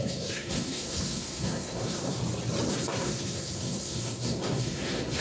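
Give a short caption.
Water running from a garden hose onto a wet concrete floor: a steady splashing hiss.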